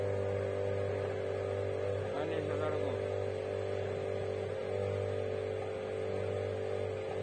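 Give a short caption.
Fire engine's motor running steadily to drive its water pump as it draws water from the river: a constant, even engine drone.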